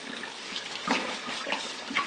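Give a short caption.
Kitchen faucet running steadily into a sink while a wet glass beer bottle is scrubbed with a sponge over a bucket of soapy water.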